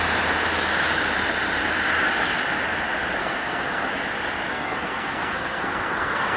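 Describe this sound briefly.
Road traffic noise: a steady hum of passing vehicles that swells and fades several times.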